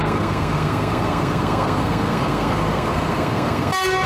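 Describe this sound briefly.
Tractor engines running as a slow procession of tractors rolls past.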